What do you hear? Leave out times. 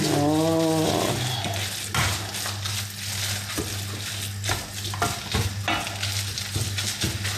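Wooden spoon stirring shredded chicken and tomato in a stainless-steel saucepan over a gas flame: soft scrapes and light sizzling.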